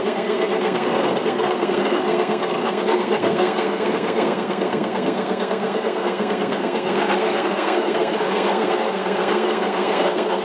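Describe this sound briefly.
Metal lathe running and turning down a steel trolley axle tube to bearing size, the cutting tool making a steady grinding hiss over the machine's hum.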